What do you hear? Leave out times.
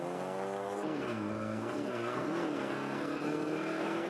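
Nissan 180SX engine revving up and down repeatedly while the car drifts, heard from inside the cabin, with the tyres squealing at several points as they slide.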